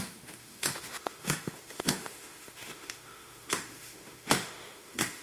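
Footsteps on carpet, coming up the last stairs and walking along a hallway: soft steps about every half second to second, with a short pause in the middle.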